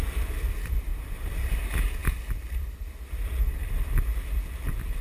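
Wind buffeting an action camera's microphone during a fast run down a groomed ski slope: a heavy, steady low rumble, with short scrapes of edges on packed snow scattered through it.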